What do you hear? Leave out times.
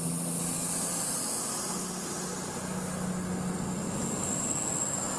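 East Midlands Trains Class 222 Meridian diesel-electric unit pulling away from the platform. Its underfloor diesel engines rev up and rise in pitch, and the sound grows steadily louder as the cars move past.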